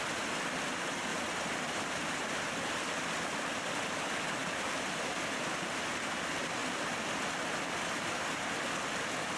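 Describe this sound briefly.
Small brook tumbling over rocks in little cascades: a steady, even rush of splashing water.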